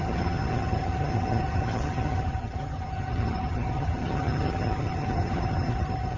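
Diesel locomotive sound of the GP7 running steadily as the train moves along: a low rumble with a constant whine held above it.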